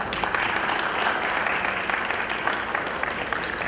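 Audience applauding, starting suddenly and easing off a little toward the end.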